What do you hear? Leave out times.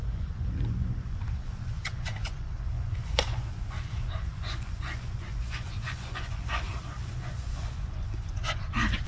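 A dog panting during disc play, with a few short clicks and taps, over a steady low rumble.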